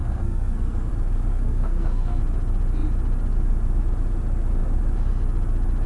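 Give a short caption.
Irisbus Crossway LE 12.8M city bus on the move, heard from on board: a steady engine rumble with road noise.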